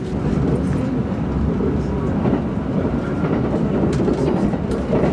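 Kintetsu limited express train running at speed, heard from inside the passenger car: a steady rumble of wheels on rail, with a few sharp clicks as it passes over rail joints and points.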